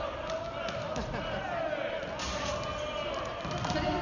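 Volleyballs being struck and hitting the hardwood court during warm-up, a string of sharp smacks at irregular intervals, over the steady chatter of many voices in the crowd.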